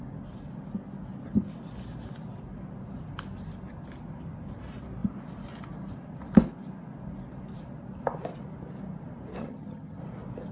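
Handling noise from a cloth pouch and a USB charging cable on a tabletop: a handful of light taps and knocks over soft rustling, the sharpest about six seconds in.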